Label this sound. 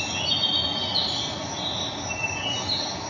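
chirping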